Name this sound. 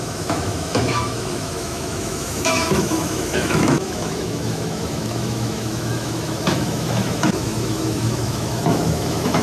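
metal utensils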